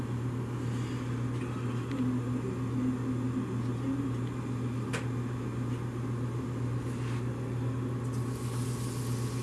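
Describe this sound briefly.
Battered Oreos frying in a pan of hot oil, sizzling and bubbling over a steady, loud low kitchen hum.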